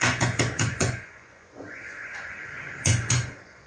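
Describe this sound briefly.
Shell of a boiled duck egg tapped against a hard surface to crack it.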